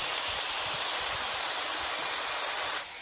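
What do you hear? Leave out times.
Sliced vegetables sizzling in hot oil in a wok.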